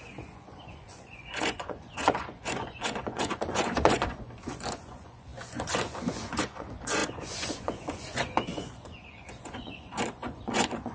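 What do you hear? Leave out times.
Small ratchet with an extension clicking in short, irregular runs as a 10 mm body mount bolt is turned, with light knocks from handling the tool.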